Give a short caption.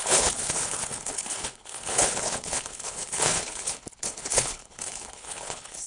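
Clear plastic bag full of small packets of diamond-painting drills crinkling as it is opened by hand and emptied, the packets rustling against each other.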